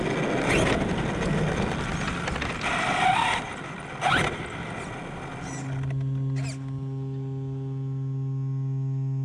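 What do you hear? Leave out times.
Traxxas Sledge 6S brushless RC monster truck heard from its on-board camera. A steady hum while it sits still.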